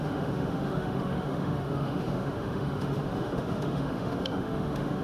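Steady cabin noise of an Airbus A330-300 taxiing, its Rolls-Royce Trent 700 engines running at taxi power, heard from inside the cabin as an even rush with a low steady hum.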